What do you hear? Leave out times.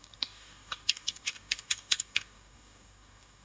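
Typing on a computer keyboard.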